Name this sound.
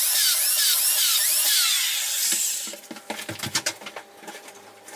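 power drill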